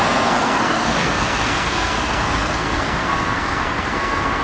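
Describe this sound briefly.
Road traffic passing on a wet road, a steady rushing hiss of tyres and engines.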